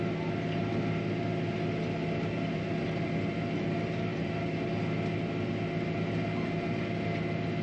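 John Deere tractor's diesel engine running steadily while pulling a disc, heard as an even drone inside the closed cab.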